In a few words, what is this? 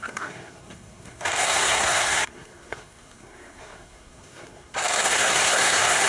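bag sewing machine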